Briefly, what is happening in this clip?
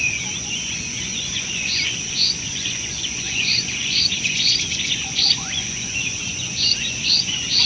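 A dense chorus of small birds chirping, short calls repeated over and over, over a steady high-pitched insect drone.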